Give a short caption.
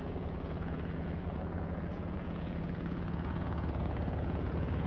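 Navy H-60 Seahawk search-and-rescue helicopter flying over low, its rotor thudding and turbines running steadily.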